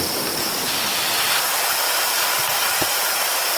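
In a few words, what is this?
insect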